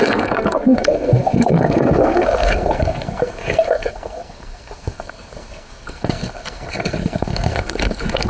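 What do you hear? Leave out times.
River water churning and gurgling around a camera as it dips below the surface.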